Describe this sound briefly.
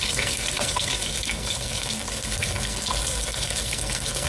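Chicken wings deep-frying in hot oil in a pot: a steady sizzling hiss and crackle.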